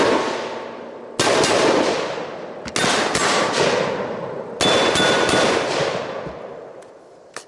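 AR-15 rifle fired at steel targets in four quick strings of shots about a second and a half apart, with steel plates ringing from hits. A few lighter sharp clicks follow near the end.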